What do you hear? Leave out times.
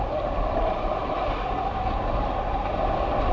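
Steady rush of wind and water past an RS600FF foiling dinghy sailing at about ten knots in strong wind, an even noise with no separate events.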